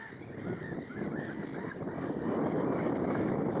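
A flock of black-headed gulls and jackdaws calling over one another, short harsh calls several a second. In the second half a rushing noise rises and grows louder beneath them.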